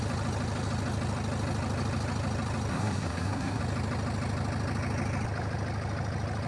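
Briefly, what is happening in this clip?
Heavy diesel engine running steadily at an even pitch.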